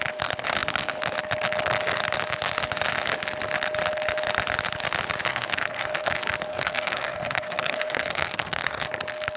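Upright vacuum cleaner running over carpet, its motor giving a steady high whine, with a dense rattle of clicks as small debris like coins and grit is sucked up through it.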